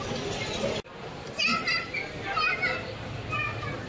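People's voices: low murmured talk, then after a sudden cut about a second in, high-pitched voices talking.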